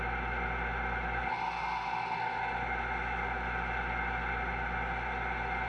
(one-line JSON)
{"title": "East Austin, Austin, TX, USA - Contact AC Drone", "date": "2015-07-19 16:30:00", "description": "Homa made contact mic, a window unit and a Marantz PM661", "latitude": "30.28", "longitude": "-97.72", "altitude": "188", "timezone": "America/Chicago"}